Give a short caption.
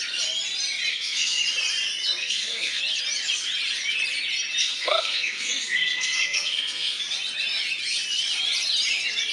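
Many caged oriental magpie-robins (kacer) singing at once in competition: a dense, unbroken tangle of overlapping whistles and chattering phrases, with some short held whistled notes.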